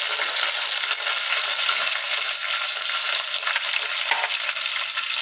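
Tadka of curry leaves, mustard seeds and fenugreek seeds sizzling in hot ghee: a steady hissing sizzle with faint scattered crackles.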